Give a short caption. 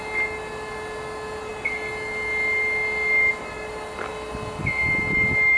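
Genie Z-40/23N RJ battery-electric boom lift working its boom.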